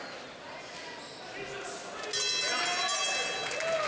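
The timekeeper's end-of-fight signal sounds suddenly about two and a half seconds in, a high-pitched tone held for over a second, over arena crowd noise.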